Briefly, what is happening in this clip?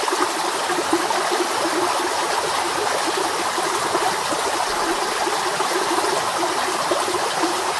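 Creek water running and trickling steadily, with a light gurgle.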